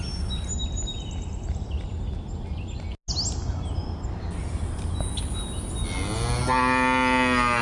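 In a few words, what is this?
cow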